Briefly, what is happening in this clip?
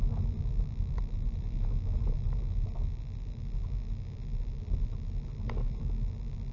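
Car driving, heard from a dashcam inside the cabin: a steady low rumble of engine and tyres, with a few brief sharp ticks scattered through it.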